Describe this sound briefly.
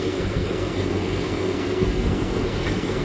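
Steady low rumbling roar of a gas burner under a wok of frying oil.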